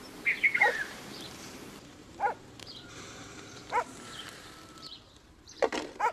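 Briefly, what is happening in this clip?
Metal kebab skewers clinking as they are turned on a charcoal grill, a run of sharp clicks throughout.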